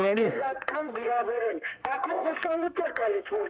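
A person talking without pause, the voice thin and cut off in the highs as it sounds over a telephone line.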